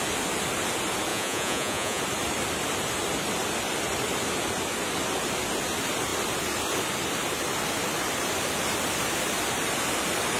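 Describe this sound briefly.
Muddy monsoon floodwater rushing past in a fast, turbulent torrent: a steady rushing noise.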